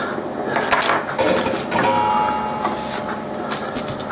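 Steel tweezers and a soldering iron being handled on a workbench mat: sharp clicks and taps about a second in, then a brief ringing tone about two seconds in, followed by light rustling.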